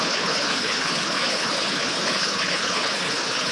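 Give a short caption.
A steady, even hiss of room noise that does not change.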